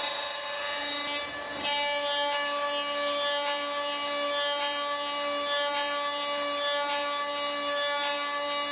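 CNC router spindle with a surface planing bit machining a rotating, off-centre wooden blank round on the rotary turning axis: a steady whine from the spindle.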